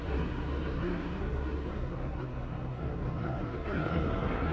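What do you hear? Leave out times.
Motorcycle engine running as it is ridden, its pitch rising and falling with changes of speed.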